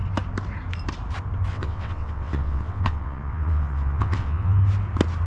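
Tennis balls struck by racquets in a doubles rally, starting with a serve: sharp pocks at irregular intervals a second or two apart, with fainter clicks of ball bounces and footsteps on the court. A steady low rumble runs underneath.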